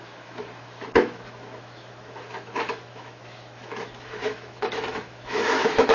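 Handling clicks and rustling as the motherboard's stock heatpipe chipset cooler is worked loose and lifted off: one sharp click about a second in, a few lighter clicks, then a longer rustle of the clear plastic tray as the board is shifted near the end.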